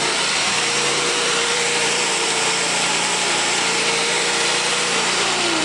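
Corded angle grinder running against the rusted steel edge of a pickup's fender wheel arch, grinding off rust. It makes a steady whine whose pitch sags briefly midway and falls near the end.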